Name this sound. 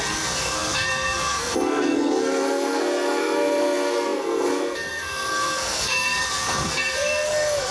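steam locomotive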